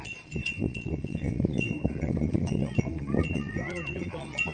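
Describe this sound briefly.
Voices talking, with short, high ringing tones repeating many times over them, like a small bell or chime.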